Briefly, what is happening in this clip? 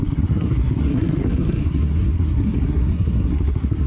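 Small motorcycle engine running steadily as the bike rides a rough off-road trail.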